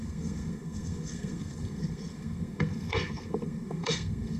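Hand-work on a tractor engine block: faint handling noises, then a few sharp metallic clicks, two louder ones about three and four seconds in, as small metal parts are set into the engine's lifter bay. A low steady hum runs underneath.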